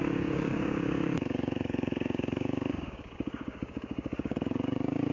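Yamaha WR450F single-cylinder four-stroke dirt bike engine running at cruising speed, then throttled off about three seconds in, dropping to a slow, pulsing low-rev beat before picking up again near the end.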